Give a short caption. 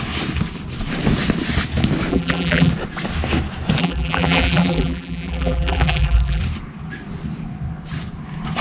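Rain jacket being handled: irregular rustling and crinkling of its waterproof fabric, over a low hum.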